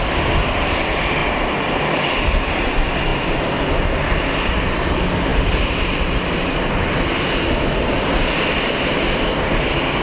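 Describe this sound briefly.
Jet engines of a Swiss Airbus A320-family airliner running at taxi power: a steady whine over a rushing engine noise.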